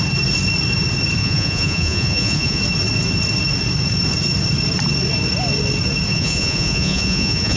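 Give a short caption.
Outdoor ambience: a steady, high-pitched insect drone over a low rumble, with a few faint ticks.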